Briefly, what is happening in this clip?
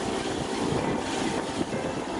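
A 1995 Pursuit fishing boat's engine running steadily, with a constant rushing noise over it.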